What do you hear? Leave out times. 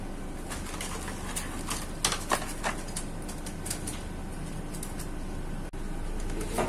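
Black-winged starling (jalak putih) flapping its wings inside a wire bird cage in short bursts.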